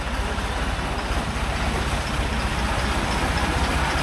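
Longtail boat's inboard engine running with a low, fast throb, growing slowly louder as the boat comes closer along the canal.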